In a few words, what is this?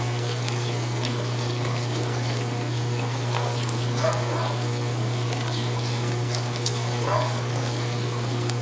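water splash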